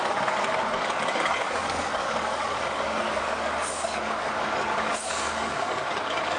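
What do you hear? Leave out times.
Heavy 1952 Mack LM truck engine idling steadily, with five brief sharp hisses.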